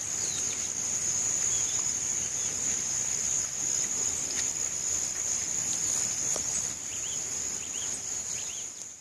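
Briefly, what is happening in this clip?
Steady high-pitched drone of insects in the grass.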